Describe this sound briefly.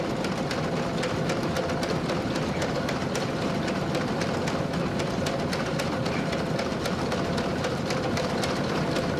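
Old wool-processing machines in a cloth mill running: a dense, rapid mechanical clatter over a steady hum.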